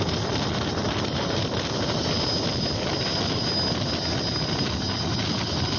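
Bell 206 helicopter's turbine engine and main rotor running steadily at flight power as it settles onto the snow, with a high, steady turbine whine over the rotor noise.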